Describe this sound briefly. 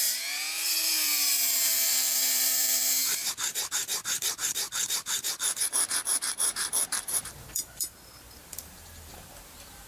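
Rotary tool with a small cut-off disc whining as it cuts a slot through a metal spoon-lure blank, its pitch sagging and rising as the load changes.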